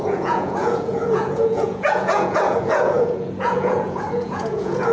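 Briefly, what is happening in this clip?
Many shelter dogs barking and yipping at once in a kennel block, a continuous overlapping din that swells in several louder surges, over a steady low hum.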